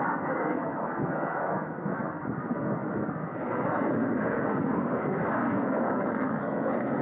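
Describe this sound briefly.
An Avro Vulcan bomber's four Rolls-Royce Olympus turbojets as it flies past.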